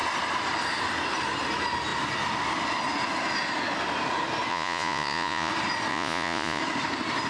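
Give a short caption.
Intermodal freight cars of a BNSF double-stack and trailer train rolling past at steady speed: the constant rumble of steel wheels on rail, with a steady high-pitched squeal held over it.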